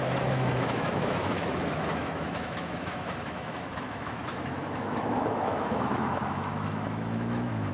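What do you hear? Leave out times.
Steam-hauled passenger train passing, its coach wheels clattering over the rail joints.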